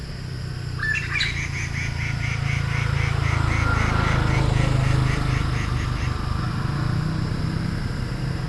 Shanhu Rd., Baoshan Township - sound of birds
sound of birds, traffic sound, sound of the plane, Binaural recordings, Sony PCM D100+ Soundman OKM II